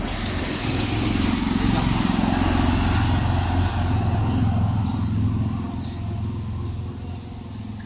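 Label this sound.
vehicle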